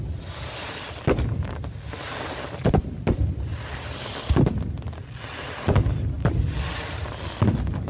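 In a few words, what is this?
fireworks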